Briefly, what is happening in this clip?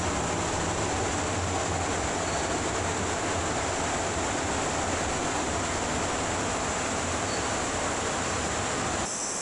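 Rushing river water close by.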